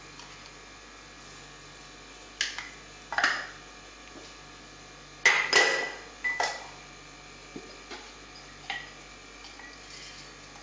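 Scattered clinks and knocks of kitchenware against a ceramic bowl while spices are added to a marinade, about eight in all. A few have a short ringing tone, and the loudest come about halfway through. A low steady hum runs underneath.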